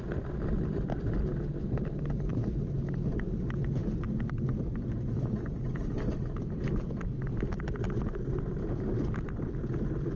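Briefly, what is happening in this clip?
Mountain coaster sled rolling fast down its steel tube track: a steady rumble of the wheels on the rails, with many small clicks and rattles along the way.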